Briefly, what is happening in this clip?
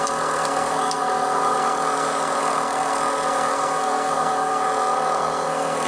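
A machine drones steadily at an unchanging pitch.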